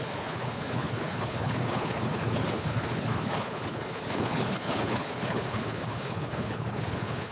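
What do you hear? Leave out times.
Steady wind buffeting the microphone over the rush of sea water, heard from the deck of a moving ferry.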